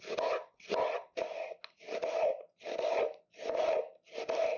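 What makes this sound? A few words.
food preparation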